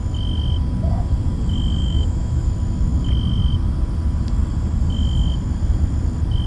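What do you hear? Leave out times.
Insects chirping over a steady low rumble.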